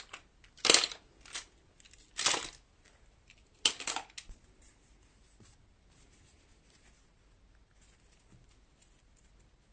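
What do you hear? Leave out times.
Packaging being handled: a series of short, irregular crinkles and tearing rustles.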